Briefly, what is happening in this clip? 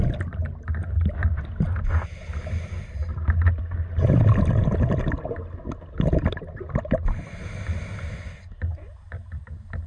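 Scuba diver breathing through a regulator underwater.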